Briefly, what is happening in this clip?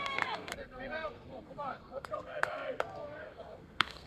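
Ballplayers shout and cheer over one another.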